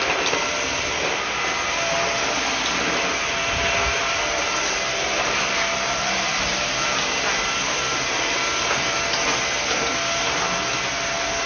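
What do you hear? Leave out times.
Samsung Jet VS70 cordless stick vacuum running steadily, its motorized brush roll spinning, with a steady motor whine over the rush of air.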